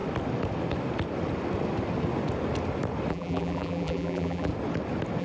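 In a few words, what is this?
stone pounding meat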